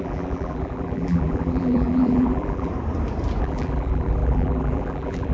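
Wind buffeting the microphone: a steady low rumble that grows stronger in the second half. Faint, sharp clicks come through it from crunching flatbread crisps and handling the plastic snack bag.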